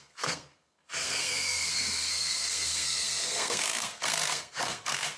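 Cordless drill driving a 110 mm self-drilling roofing tech screw up through the aluminium door frame head into steel. There are a couple of short blips, then a steady run of about two and a half seconds with a motor whine, then a string of about eight short, louder bursts as the screw is driven home.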